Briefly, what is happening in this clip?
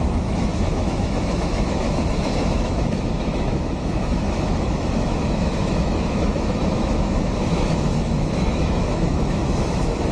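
Kansas City Southern freight train's cars rolling through a grade crossing: a steady, loud rumble of steel wheels on the rails that holds even throughout.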